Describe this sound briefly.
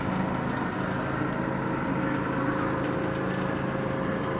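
Steady hum of machinery in a train assembly hall, a constant drone with a held whining tone over it.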